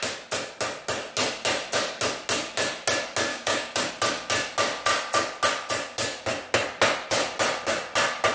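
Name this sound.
hammer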